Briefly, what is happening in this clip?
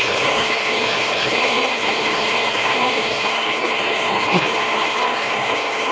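Vacuum motor of a carpet-cleaning machine running steadily with its suction hiss.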